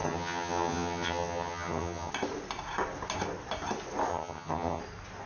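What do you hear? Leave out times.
A metal spoon stirring and scraping through boiling water in an aluminium pot as semolina is poured in, with scattered clicks of the spoon against the pot.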